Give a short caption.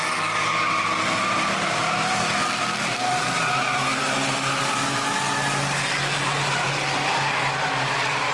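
A pack of front-wheel-drive compact race cars running at speed, several engine notes overlapping and rising and falling as the cars accelerate and lift through the turns, with tyre squeal and road noise under them.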